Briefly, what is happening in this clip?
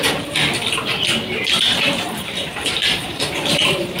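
Two people eating rice with chicken curry by hand: wet squelching of fingers mixing rice and gravy on the plates, with chewing and lip smacks, as many short irregular clicks and smacks.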